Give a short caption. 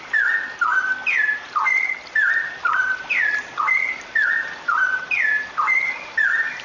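Female straw-headed bulbul (cucak rowo) calling in a long unbroken 'ropel' string.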